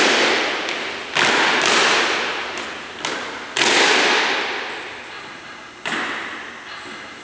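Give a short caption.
Drill team's boots stamping in unison on a hangar floor: a series of sharp stamps, each ringing out in a long echo through the hangar.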